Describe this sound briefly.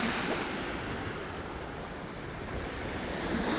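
Sea waves washing onto the shore, with wind buffeting the microphone.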